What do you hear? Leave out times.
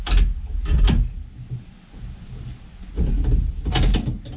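Irregular metallic clicks, clinks and knocks of tools and pipe fittings being handled and worked, over low thuds.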